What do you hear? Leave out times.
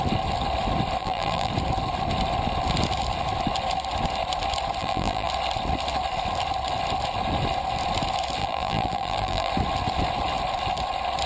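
Wind rushing over the camera microphone and tyre noise on asphalt from a recumbent trike riding at speed.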